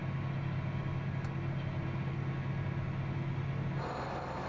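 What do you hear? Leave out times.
John Deere tractor engine running steadily.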